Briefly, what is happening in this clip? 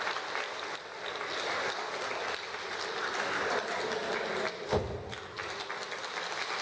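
Audience applauding steadily.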